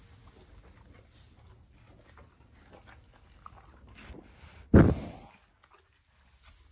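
Horse blowing a loud snort of breath into the microphone about five seconds in, fading over about half a second. Before it, faint rustling and chewing of horses eating hay.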